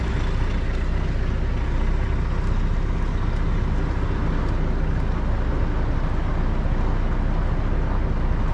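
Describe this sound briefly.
Lorry's diesel engine running steadily with a low rumble as the truck crawls forward at low speed.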